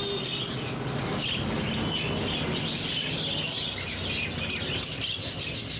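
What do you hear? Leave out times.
A large flock of budgerigars chattering: a dense, unbroken mass of high chirps and warbles, over a steady low rumble.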